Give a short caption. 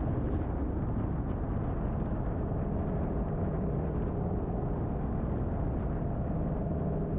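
Car driving at speed, with heavy road and wind noise.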